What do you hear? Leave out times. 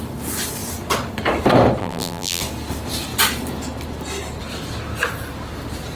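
Kitchen work clatter: scattered short knocks and clicks of metal tins, trays and a knife on a steel worktop.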